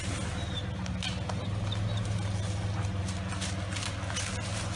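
Jeep Wrangler LJ Rubicon's 4.0-litre inline-six running steadily at low revs as it crawls over rocks. A few light clicks and faint high chirps sit over it.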